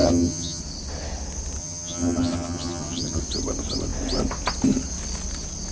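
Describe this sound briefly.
Crickets trilling steadily.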